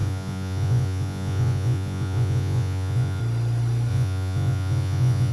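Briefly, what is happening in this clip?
Wood-Mizer LT40HD portable band sawmill running, its engine humming steadily under load while the band blade cuts through a white oak cant.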